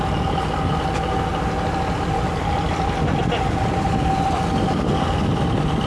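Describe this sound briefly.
Boat engine running steadily: a constant drone with a held, higher hum over it.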